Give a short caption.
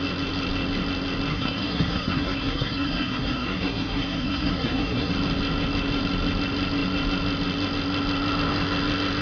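Dafra Super 50cc moped engine running at a steady cruising pitch on the move, with road and wind noise.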